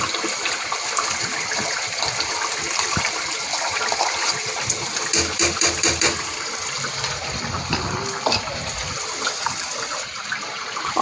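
Chicken korma sizzling and bubbling in a frying pan as browned onion paste is added and stirred in. A little past the middle, about five sharp taps of a spoon come in quick succession.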